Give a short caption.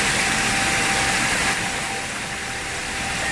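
Stream water rushing steadily over rocks into a pool, with a few short bird chirps over it.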